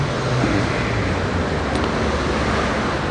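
Steady low rumble of road traffic, with a faint low engine-like hum fading out in the first half-second.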